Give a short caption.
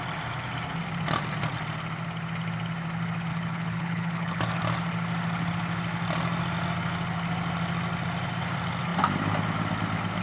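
Six-wheel diesel dump truck working while tipping soil.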